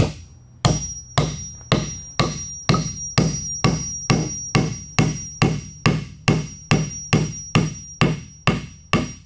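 Oak dowel being hammered into a drawbore mortise and tenon joint, about twenty sharp blows at roughly two a second, each with a short high ring. The blows stop near the end, once the dowel is down and the drawbore has pulled the tenon shoulder tight.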